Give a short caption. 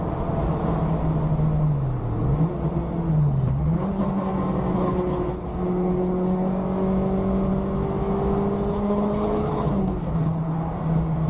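Honda Civic engine heard from inside the cabin while being driven hard on a race circuit. The revs climb steadily and drop sharply at two upshifts, with a few short dips and recoveries in between. Road and tyre noise run underneath.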